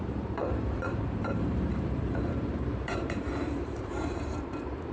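A metal pan knocking and scraping against the rim of a glass bowl as thick, sticky mango-jaggery pickle is tipped into it. There are a few light clinks in the first second and a half, and a sharper clink about three seconds in.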